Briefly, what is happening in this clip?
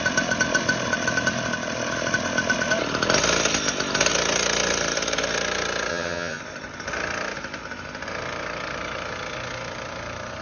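Kid kart's small two-stroke engine running, idling and revving, its pitch shifting abruptly several times.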